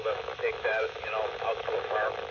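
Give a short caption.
Another station's voice coming through the speaker of a TYT TH-8600 VHF/UHF mobile radio.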